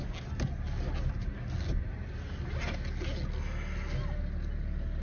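Steady low rumble of a car's engine idling, heard from inside the cabin, with a few faint clicks.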